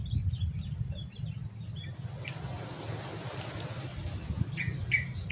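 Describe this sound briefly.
Small birds chirping, short scattered calls throughout, over a faint low rumble.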